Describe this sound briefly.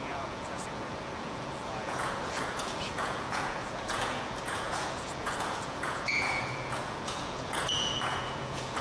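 Table tennis rally.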